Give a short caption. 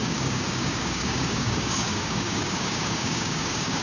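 Steady heavy din of stone crusher plant machinery and conveyors with a telehandler's diesel engine working under it as it loads crushed stone.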